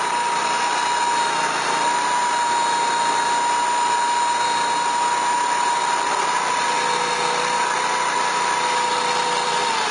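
Lucas Mill swing-blade sawmill running steadily under load as its circular blade cuts through a madrone burl. Near the end the engine note falls away as the throttle comes back and the slab is cut through.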